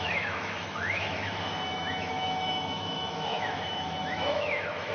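CNC wood router's axis drive motors whining as the gantry traverses, the pitch sweeping up and down about once a second as the axes speed up and slow down, over a steady machine hum.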